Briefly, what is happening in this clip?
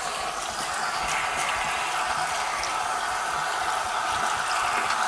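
Kitchen faucet running steadily into the sink while hands are washed under it.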